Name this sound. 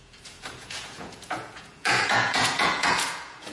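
hammer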